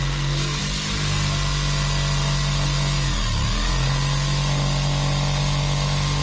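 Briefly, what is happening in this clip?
Cordless jigsaw with a fresh fine metal-cutting blade sawing a slot through a panel.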